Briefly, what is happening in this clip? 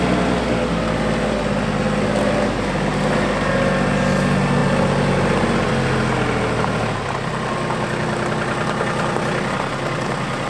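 RK 37 compact tractor's diesel engine running, its pitch falling and rising as the front-loader grapple carries a heavy red oak log onto the pile.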